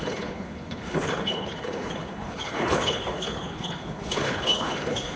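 Slow, evenly spaced thuds, one about every second and a half, each with a short high ringing tone after it, over a low steady hum.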